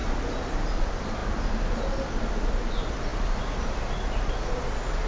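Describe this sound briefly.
Steady wind rumbling on the microphone, with small birds chirping and calling on and off throughout.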